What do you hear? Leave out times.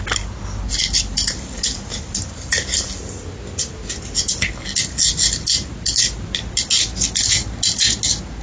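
Treats rattling and clicking inside a hard plastic treat-dispensing toy as a dog noses and paws it around.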